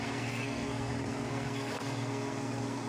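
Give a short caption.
A machine running with a steady low hum, holding one constant pitch with no change in speed.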